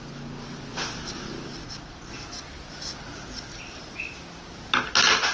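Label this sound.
pencil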